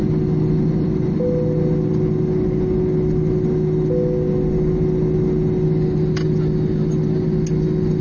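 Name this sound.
airplane cabin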